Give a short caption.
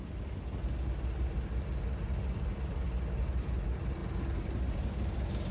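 Heavy truck engines running with a steady low rumble.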